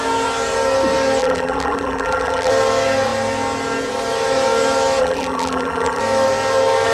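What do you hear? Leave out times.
Wooden axles of several ox carts singing.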